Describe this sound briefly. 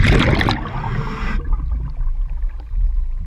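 Scuba diver breathing on a regulator, heard underwater.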